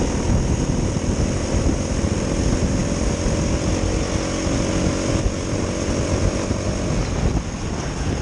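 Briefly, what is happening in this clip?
Twin Honda engines of a Prokart racing kart running hard at race speed, heard onboard with wind rushing over the microphone.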